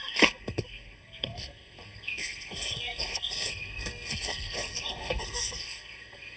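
A single sharp smack less than half a second in, as a man is knocked to the ground. Then birds chirp faintly and there is light rustling.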